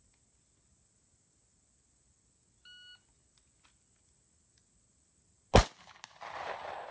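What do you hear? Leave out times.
A shot timer gives one short start beep.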